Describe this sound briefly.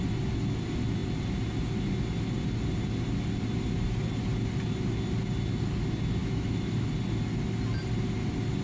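Airliner cabin noise while taxiing: a steady low rumble from the engines and the cabin air system, with a few steady humming tones over it.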